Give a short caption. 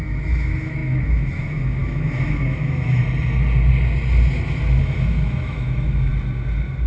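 Wind buffeting the camera's microphone: a loud, gusting low rumble that rises and falls throughout.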